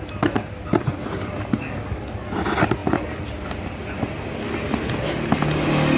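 Fingers and nails picking and tapping at a cardboard box flap: a run of scattered clicks and light scrapes. A low engine hum comes in about two-thirds of the way through and grows louder.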